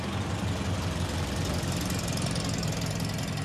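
Air-cooled flat-four engine of a classic Volkswagen Beetle driving past close by and pulling away, loudest about one and a half to two and a half seconds in.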